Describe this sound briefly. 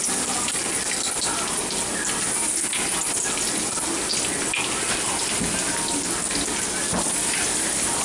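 Breaded zucchini slices frying in oil in a frying pan: a steady sizzle with scattered crackles.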